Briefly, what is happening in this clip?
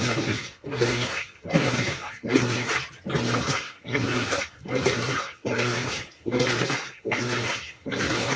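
Whirlpool WTW4816 top-loading washer in the wash stage of a Normal cycle, agitating the load in water.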